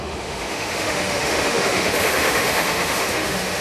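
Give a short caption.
Meitetsu red electric train, a rapid limited express, passing through at speed.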